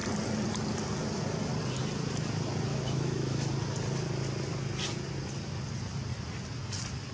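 A steady low hum of a motor vehicle engine running close by, its pitch drifting slowly, with a few faint ticks.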